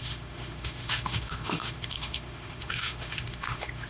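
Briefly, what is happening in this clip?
A beagle puppy chewing.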